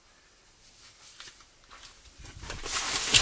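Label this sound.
jacket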